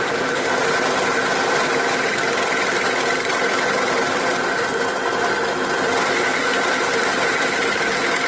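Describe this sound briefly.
Electric drill boring a 40 mm hole in a wooden beam with a Forstner bit: a steady motor whine over the bit's cutting noise.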